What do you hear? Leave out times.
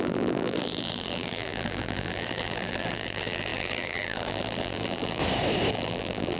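Freefall wind rushing over a helmet camera's microphone.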